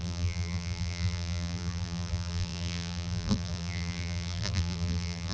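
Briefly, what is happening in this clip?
Steady low rumble of wind on the microphone, broken by about half a dozen sharp clicks and a few faint, short high-pitched calls.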